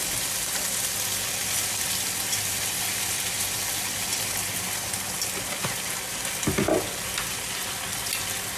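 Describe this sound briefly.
Strips of meat sizzling in oil in a nonstick frying pan: a steady frying hiss, with metal tongs now and then knocking against the pan as the meat is stirred and turned.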